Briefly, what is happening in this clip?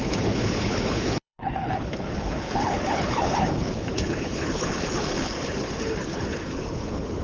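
Sea waves washing and breaking against the rocks of a jetty, with wind buffeting the microphone.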